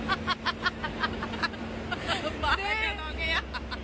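Women laughing together in a quick run of short bursts, then a few spoken words, over a steady low hum.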